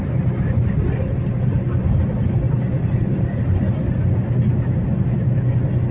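Inside a semi-truck cab at highway speed: the truck's steady low engine drone mixed with tyre and road noise on rough, patched interstate pavement.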